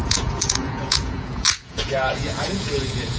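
Several short, sharp clicks and taps as fingers work at the opening of an energy drink container, the loudest click about one and a half seconds in.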